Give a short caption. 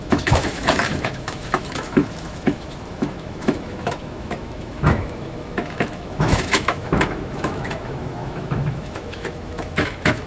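Oriental turtle dove pecking seed off a wooden bird-table board: a run of sharp taps.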